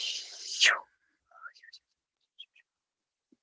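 A woman's deep breath taken into a close microphone, a breathy hiss about a second long that swells near its end, followed by a few faint short breath or mouth sounds.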